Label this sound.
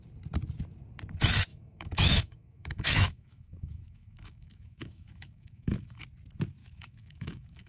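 impact driver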